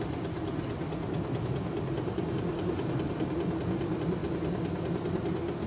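Air-powered vacuum pump of a BG CT4 coolant exchange machine running steadily with a hum and hiss, drawing coolant out of a radiator through its service hose.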